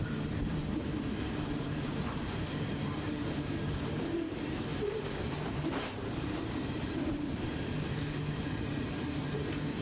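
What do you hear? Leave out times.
Freight train running on the rails, heard from aboard a car: a loud steady rumble and rattle of wheels and car body, with scattered sharp knocks.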